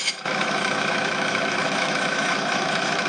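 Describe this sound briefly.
Small electric bench saw running steadily while cutting through a plastic Nerf magazine well.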